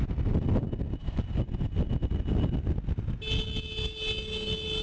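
Wind buffeting the microphone and road noise while riding an Aprilia SR 150 scooter in traffic. About three and a half seconds in, a vehicle horn sounds with a steady tone and is held for nearly two seconds.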